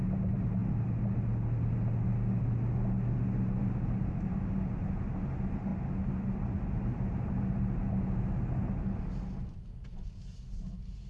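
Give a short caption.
Cabin sound of a 2014 Range Rover Sport's supercharged 5.0 V8 at highway speed: a steady engine and road drone.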